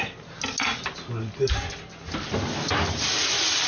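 A knife clicks against a wooden cutting board as raw salmon is sliced. About two and a half seconds in there is a loud knock, then a steady hiss for the last couple of seconds.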